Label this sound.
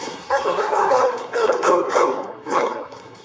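dog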